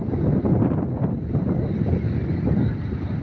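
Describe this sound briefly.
Pickup truck driving on the road, its engine and road noise heard from inside the cab as a loud, steady noise.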